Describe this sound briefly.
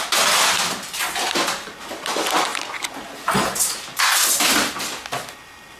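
Commotion around a squirrel loose in a kitchen.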